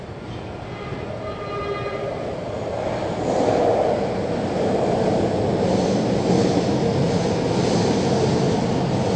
19th street Bart station, downtown Oakland
19th street Bart station, downtown Oakland